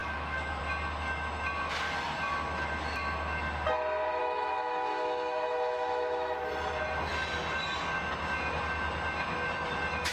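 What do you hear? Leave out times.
Diesel locomotive air horn, on the lead CSX SD40-2, blowing for a grade crossing.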